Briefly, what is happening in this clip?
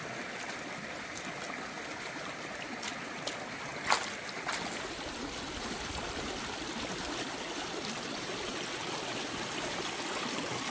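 Shallow stream running steadily over rocks.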